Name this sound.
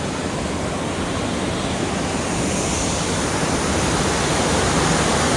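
waterfall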